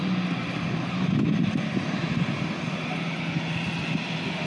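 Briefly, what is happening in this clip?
Airbus A321 jet engines running steadily while the airliner waits at the far end of the runway: a steady hum with a high whine.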